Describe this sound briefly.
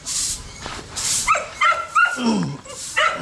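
A dog barking and yipping over and over in quick short calls.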